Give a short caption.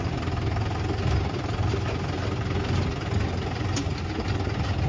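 Swaraj 843 XM tractor's diesel engine running steadily while driving, heard from the driver's seat as a strong, even low hum.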